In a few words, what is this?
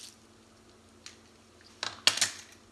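kitchen utensils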